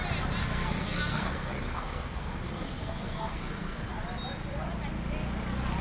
Vegetables and fruit shop, Traffic sound
Shetou Township, Changhua County, Taiwan, 6 April 2017